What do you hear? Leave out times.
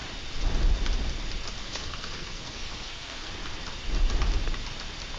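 Computer keyboard typing: quick runs of key clicks.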